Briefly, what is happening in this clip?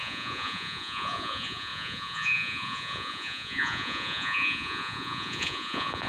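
Garden ambience: scattered short bird chirps over a steady high-pitched hiss.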